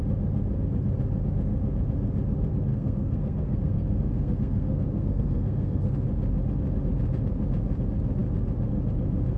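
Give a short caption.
Steady low rumble of a car driving at highway speed, heard from inside the cabin: engine and tyre noise, with no change in pace.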